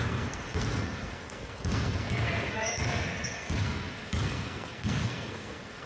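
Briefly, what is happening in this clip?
A basketball being dribbled on a hardwood court in a large gym.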